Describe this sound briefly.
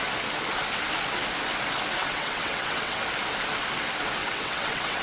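Steady rain falling, an even hiss of drops.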